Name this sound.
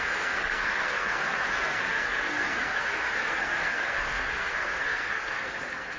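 hiss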